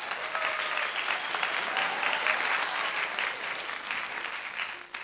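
Audience applauding, a dense steady clapping that fades near the end.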